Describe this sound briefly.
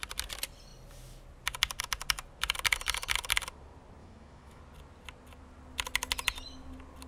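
Typing on a Mistel Barocco MD600 split mechanical keyboard with Cherry MX Brown switches and thick PBT keycaps. The tactile switches have no audible click.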